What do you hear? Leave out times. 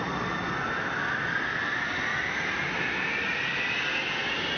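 Kinkisharyo light rail train at the platform with a steady hum.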